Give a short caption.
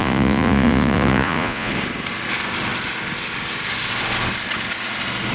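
A heavy-equipment engine running, its hum shifting in pitch in steps, with scattered short knocks and hiss over it.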